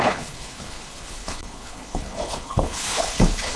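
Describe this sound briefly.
Dough being worked by hand on a wooden board, with scattered clicks.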